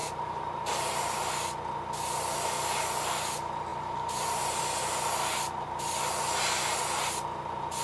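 Airbrush spraying paint onto a crankbait in bursts of a second or so with short breaks, over the steady hum and whine of its small air compressor.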